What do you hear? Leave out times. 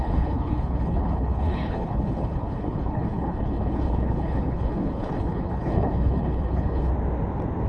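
Steady low rumbling background noise.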